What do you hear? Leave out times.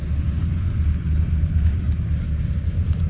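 Steady low outdoor rumble.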